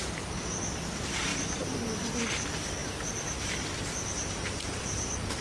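A high-pitched insect trill, pulsing steadily throughout, with a few faint crackles of leaves and twigs rustling in the undergrowth.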